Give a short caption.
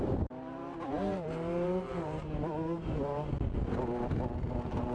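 A KTM supermoto's single-cylinder engine heard from on board, pulling hard and held at high revs.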